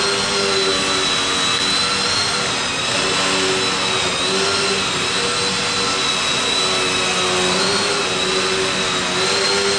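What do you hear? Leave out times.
Small electric indoor RC foam aerobatic plane's motor and propeller whining steadily. The pitch wavers with the throttle as it hovers and manoeuvres.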